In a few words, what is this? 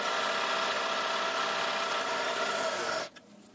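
milling machine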